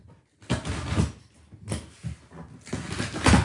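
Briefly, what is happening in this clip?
Box cutter slicing through the tape and cardboard of a shipping box in a run of scraping strokes, with cardboard rubbing as the box is handled.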